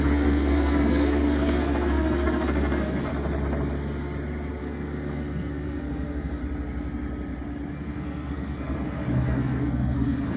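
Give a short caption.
Hitachi ZX-30 mini excavator's diesel engine idling steadily, heard close by at the undercarriage.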